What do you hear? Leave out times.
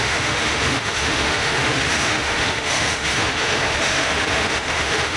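Kominato Railway KiHa 200 diesel railcar running along the line: its DMH17C diesel engine and its wheels on the rails make a steady mechanical running noise at an even level.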